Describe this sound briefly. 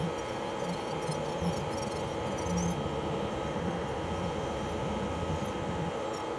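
Electric nail drill running with a steady whine, its bit grinding down an old nail enhancement.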